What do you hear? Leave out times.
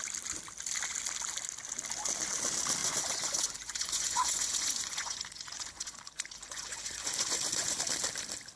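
Muscovy ducks dabbling in a shallow puddle: bursts of rapid bill-chattering and splashing in the water.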